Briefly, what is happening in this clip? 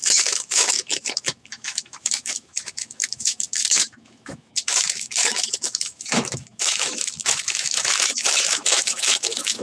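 Foil trading-card packs being torn open and their wrappers crinkled by hand, in irregular bursts of tearing and crackling with short pauses between.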